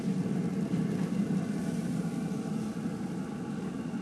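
REC TEC Mini pellet grill's combustion fan running at full heat with a steady low hum.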